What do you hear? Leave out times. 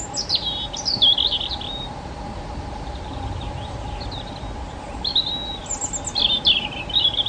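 European robin singing.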